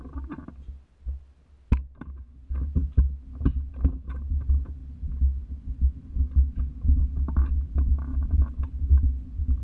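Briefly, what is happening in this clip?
Toddler's push tricycle rolling across the floor, its wheels making a steady low rumble and its frame and handlebar rattling and clicking, heard through a camera mounted on the handlebar.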